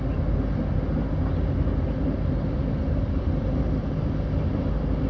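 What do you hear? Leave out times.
Steady low drone of a pushing tug's 240 hp Detroit diesel engine.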